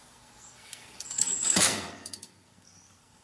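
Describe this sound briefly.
Electric arc welding on the sheet-steel chip pan and its braces: four short bursts of rapid crackling buzz with pauses between.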